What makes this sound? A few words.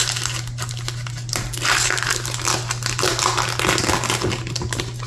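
card pack wrapper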